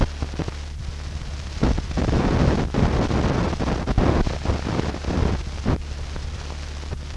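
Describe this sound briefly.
Background noise of an old film soundtrack.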